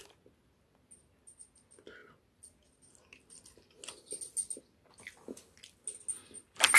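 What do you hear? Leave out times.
Boiled shrimp being peeled by hand and chewed close to the microphone: irregular short crackles and clicks of shell and mouth.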